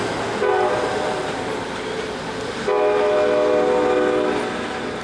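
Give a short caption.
Amtrak passenger train horns sounding over the running noise of passenger cars on the rails.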